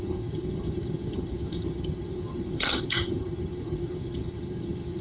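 A stapler clicks sharply twice in quick succession about three seconds in as it staples a cardboard 2x2 coin holder shut. A faint steady hum runs underneath.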